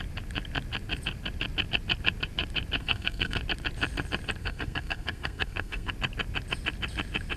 Jens' Place, Rogovo Rema, Mikro Papingo - Tadpoles
I'd be fascinated to know what is going on here. Recorded with a hydrophone I can hear tadpoles nibbling from a spawn covered branch and tail twitching, but I can't place the sounds which appear to be air expulsion. It was a glorious couple of hours and this clip is just a short example. I can also hear audible signals of cicadas and frogs vocalising.
Papigko, Greece, 18 July 2017